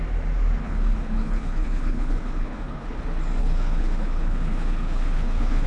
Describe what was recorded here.
Bad weather, alone in the city this evening. I took a walk into the numerous underground parkings of the Louvain-La-Neuve city. The -3 floor is completely desert, no cars but a lot of hideous vandalism. Its a good time to describe a very creepy atmosphere.